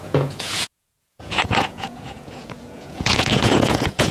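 Hands working rice-flour dough in a stainless steel bowl: a brief rub of flour, a dead gap about a second in, then scattered clicks and scrapes that thicken in the last second and a half as the dough is pressed and turned against the steel.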